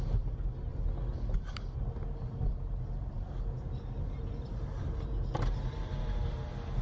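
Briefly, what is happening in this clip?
Car driving slowly along a street, heard from inside the cabin: a steady low rumble of engine and tyres on the road, with a few sharp clicks or knocks along the way.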